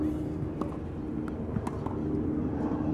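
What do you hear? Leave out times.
Tennis ball being served and rallied: a series of short, sharp pops as rackets strike the ball and it bounces on the hard court. Under them runs a steady low drone, like an engine running nearby.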